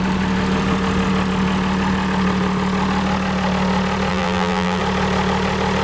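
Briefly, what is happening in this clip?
Twin-turbocharged inline six-cylinder diesel engine of a rat rod truck idling steadily, its note even and unchanging with no revving.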